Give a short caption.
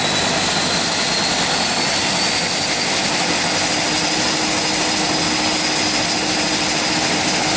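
Aircraft engines in flight.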